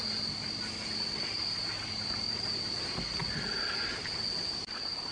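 Insects, crickets by their sound, singing in a steady unbroken high-pitched drone.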